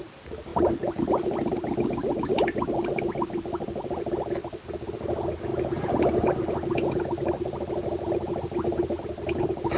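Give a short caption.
Milk bubbling steadily as air is blown through a drinking straw into a glass.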